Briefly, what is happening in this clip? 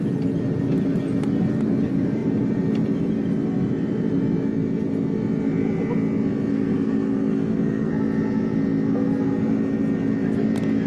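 Buzzsaw tones from an Airbus A330-300's Rolls-Royce Trent 700 turbofans at takeoff thrust, heard from inside the cabin: a steady stack of droning tones over the rush of engine and air noise, running through the last of the takeoff roll and into the climb. The buzzsaw is the sign of the fan blade tips turning faster than sound at full takeoff power.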